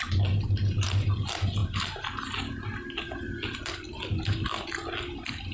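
A person chewing a mouthful of fried rice rolled in egg, with wet mouth noises and many short, sharp clicks and smacks.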